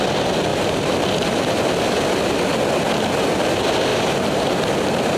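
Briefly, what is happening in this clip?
Wind rushing over the microphone of a camera on a Triumph Street Triple at road speed.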